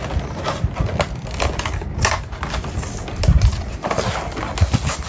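Plastic and foil toy packaging crinkling and tearing as small toy packets are opened by hand: a dense run of irregular crackles and clicks, with a few low thumps.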